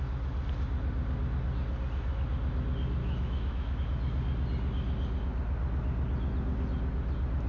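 A low, steady hum with a fast, even flutter, and a faint thin high tone drifting through the middle.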